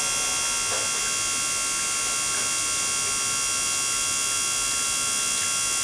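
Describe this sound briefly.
Ultrasonic tank system running: a steady buzzing whine made of many high, steady tones.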